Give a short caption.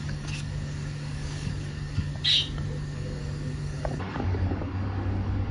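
Steady low electrical hum.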